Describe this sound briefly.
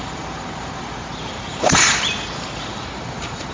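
Golf driver striking a ball off the tee.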